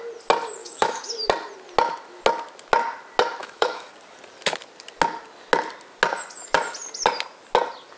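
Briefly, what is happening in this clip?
A hand-forged T-shaped axe with a wrought-iron body and steel bit chopping into the edge of a cleaved ash plank, hewing it to shape.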